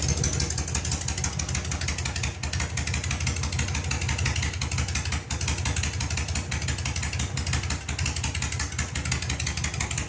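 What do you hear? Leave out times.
2002 Yamaha V-Star 1100's air-cooled V-twin idling steadily with no mufflers, exhaust pulsing loudly straight out of the open header pipes.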